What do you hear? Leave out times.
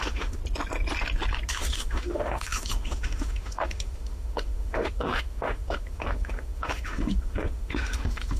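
Close-miked eating of spicy flat noodles.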